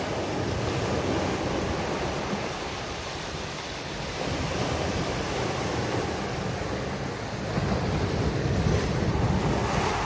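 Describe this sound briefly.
Sea waves breaking and washing up the beach.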